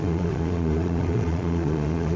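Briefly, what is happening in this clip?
ATR-72 turboprop engine and propeller running steadily as the aircraft taxis after landing, heard inside the cabin beside the engine: an even hum of several held tones over a low rumble.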